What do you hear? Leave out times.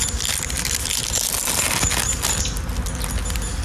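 Insects chirping.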